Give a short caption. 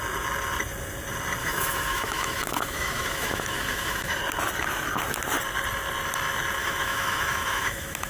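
Steady outdoor background hiss with a faint hum that drops out and returns, broken by a handful of sharp clicks and crackles spread irregularly through it.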